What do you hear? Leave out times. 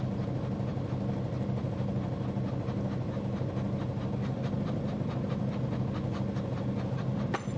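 Typhoon, a 15-inch-gauge 4-6-2 steam locomotive, working a passenger train away under steam: a steady, fast chuffing exhaust with the carriages rolling along the rails behind.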